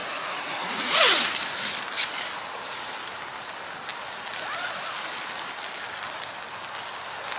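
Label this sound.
woodland ambience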